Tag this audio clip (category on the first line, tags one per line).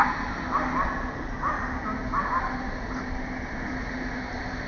Soundscapes > Nature
weather-data
alice-holt-forest
raspberry-pi
artistic-intervention
data-to-sound
nature
sound-installation
Dendrophone
modified-soundscape
natural-soundscape
phenological-recording
field-recording
soundscape